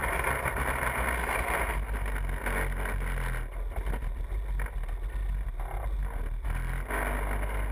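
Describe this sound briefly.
Off-road buggy's small engine running as the buggy drives along a dirt trail, heard from a camera mounted on the buggy.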